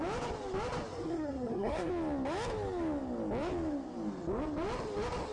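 Kawasaki Ninja H2R's supercharged inline-four revved in a quick series of about ten throttle blips, each a sharp rise in pitch and a slower fall back, with sharp cracks at several of the blips.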